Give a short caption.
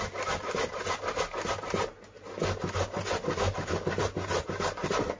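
A carrot being grated on a handheld grater.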